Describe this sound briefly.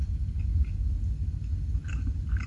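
A person chewing a bite of mini quiche, faint, over a low steady hum.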